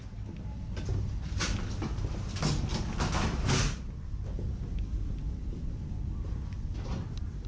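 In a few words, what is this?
footsteps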